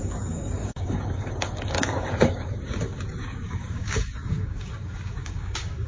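Rustling of a silk saree being handled and spread out by hand, with a few soft sharp clicks over a low steady hum.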